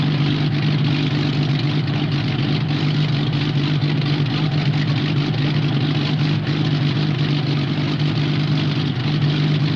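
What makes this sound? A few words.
aircraft engine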